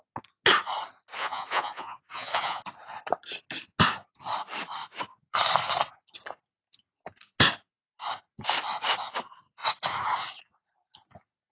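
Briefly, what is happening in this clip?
Close-up eating sounds picked up by a clip-on microphone: wet chewing and lip smacking of soft khichdi, with irregular spoon clicks and scrapes on the plate.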